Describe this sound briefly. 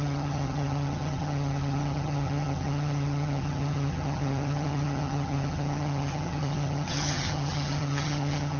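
Interior of a Nova LFS articulated city bus: the diesel engine hums steadily at idle.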